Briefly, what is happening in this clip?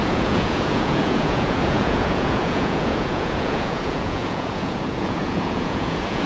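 Ocean surf washing onto a beach, a continuous steady wash of waves with wind buffeting the microphone.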